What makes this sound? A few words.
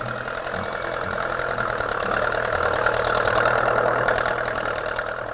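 tractor engine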